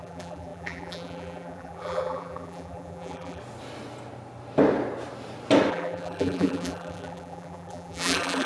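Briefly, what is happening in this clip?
Hex dumbbells knocking and clinking as they are handled and lifted for seated curls: about a dozen separate, irregular knocks.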